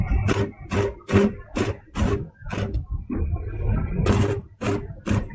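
Repeated sharp metallic taps of a hand tool working the steel wire mesh of a cage panel, about two a second, with a brief pause a little past the middle.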